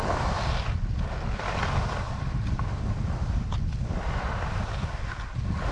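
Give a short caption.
Wind rushing over a helmet camera's microphone while skiing downhill.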